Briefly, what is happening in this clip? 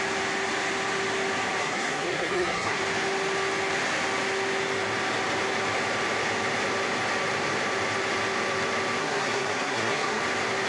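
Grain drier running while drying wheat: a loud, steady fan rush with a steady mid-pitched hum on top.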